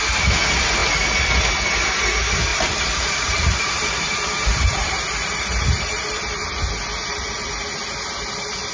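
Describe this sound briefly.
Lego Technic tracked tank driving, its Powered Up L electric motors whirring steadily through plastic gearing while the plastic tracks click as they run.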